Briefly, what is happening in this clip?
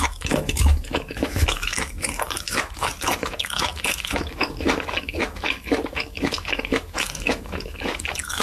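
Close-miked chewing of grilled beef intestine (makchang): a dense run of small wet clicks and crackles from the mouth.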